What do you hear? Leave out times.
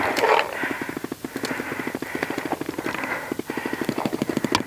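Rhythmic rustling and knocking of a paintball player's gear and steps as he moves low along a dirt trench.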